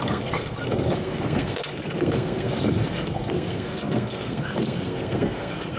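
Inside a car driving in the rain: a steady rush of engine and wet-tyre noise, with raindrops hitting the windscreen as scattered, irregular ticks; the sharpest clicks come just after the start and about one and a half seconds in.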